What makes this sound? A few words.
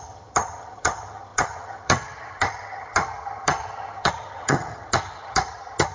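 hatchet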